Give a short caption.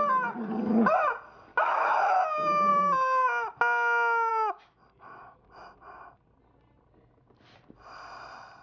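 A chihuahua barking and tussling with a rubber chicken, the toy squawking in quick repeated calls, some short and some drawn out and falling in pitch.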